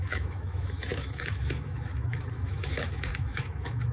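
Tarot cards being handled: drawn off the deck and laid down on a cloth, making a scattered series of soft paper snaps and taps.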